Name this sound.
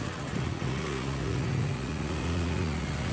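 vehicle engine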